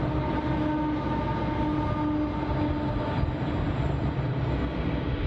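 Diesel locomotives hauling a loaded coal train pass close by with their engines droning, the engine tones fading about two and a half seconds in as the loaded coal hopper wagons follow, rolling steadily on the rails.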